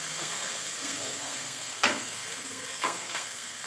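Sliced capsicum and onion sizzling in hot oil in a nonstick wok as they are sautéed and stirred with a wooden spatula. The spatula knocks sharply against the pan about halfway through and twice near the end.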